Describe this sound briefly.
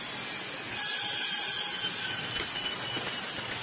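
Forest insects droning steadily at a high pitch.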